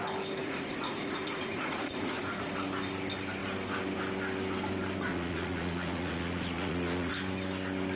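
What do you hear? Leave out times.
Dogs playing rough together: a Rottweiler, a Queensland heeler and a golden retriever whining and yipping in short bursts, with scattered scuffs, over a steady low hum.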